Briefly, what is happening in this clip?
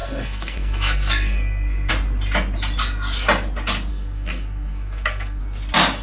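Hammering during a bike repair.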